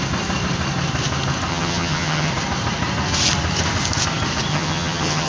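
Chewing a mouthful of raw bitter gourd, with two crisp crunches a little over halfway through, over a steady low hum.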